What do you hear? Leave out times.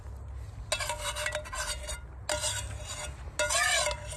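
Metal spoon scraping and scooping food out of a small metal camping frying pan: a series of short, irregular scrapes, some leaving the pan ringing briefly.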